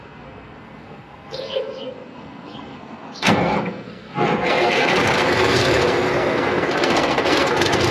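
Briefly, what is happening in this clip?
1982 Kenworth K100's diesel engine, its exhaust removed, cranked and catching.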